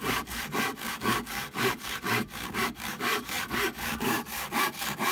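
Bahco hand saw cutting through a wooden board in steady back-and-forth strokes, about two loud strokes a second, starting a moment in.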